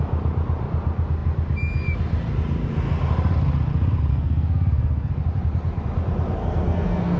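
Motorcycle tricycle engine running while riding along in traffic, a steady low pulsing throughout. A brief high-pitched tone sounds about one and a half seconds in.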